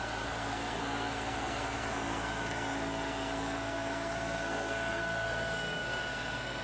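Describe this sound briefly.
LS XR3135 compact tractor's diesel engine running steadily as its front-end loader bucket pushes through brush and stumps, with a steady high whine over the engine.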